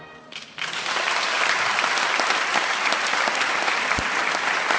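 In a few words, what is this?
applause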